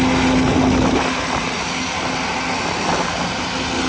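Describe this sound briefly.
Gunite truck running, its engine and hydraulic drive giving a steady drone with a held tone while the rear conveyor chute is worked from the controls.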